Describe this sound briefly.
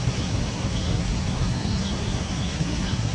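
Wind buffeting the microphone over the wash of surf on a rocky shore, a steady low rumble.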